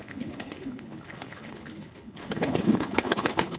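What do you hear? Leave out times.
Domestic pigeons cooing.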